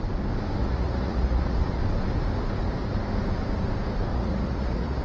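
Steady low rumble inside a car driving at highway speed: tyre, engine and wind noise.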